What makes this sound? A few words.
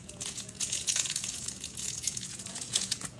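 candy wrapper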